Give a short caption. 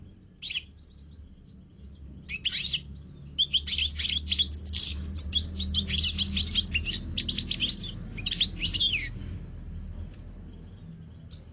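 European goldfinch singing.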